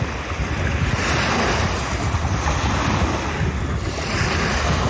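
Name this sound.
waves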